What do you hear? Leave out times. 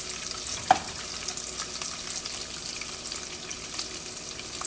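Bacon sizzling in a pan.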